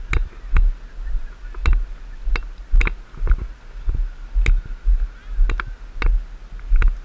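Irregular sharp clacks and knocks of lacrosse play on a body-worn camera, about one or two a second, over a low rumble of wind on the microphone.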